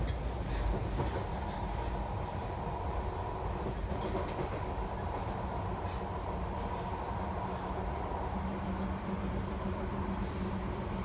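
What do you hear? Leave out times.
Osaka Metro 30000 series subway train heard from inside the car while running.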